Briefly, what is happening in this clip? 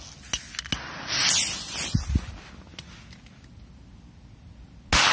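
Korsar 3 firecracker going off.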